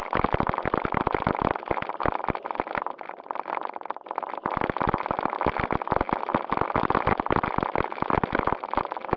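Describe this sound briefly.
A JJRC Q76 4WD RC stunt car driving, heard from a camera mounted on the car: its electric motors whine steadily under constant rattling and crunching from the wheels on gravel.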